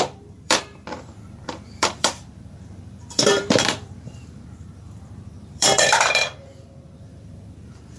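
A patterned metal bowl knocking and clattering against the floor as a toddler handles it. There are several single knocks at first, then a burst of clatter about three seconds in, and a longer one about five and a half seconds in that leaves a brief ring.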